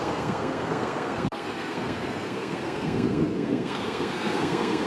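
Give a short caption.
Surf breaking in repeated surges, with wind buffeting the microphone. The drone of a small fishing boat's outboard motor runs under the waves as the boat comes in through the breakers.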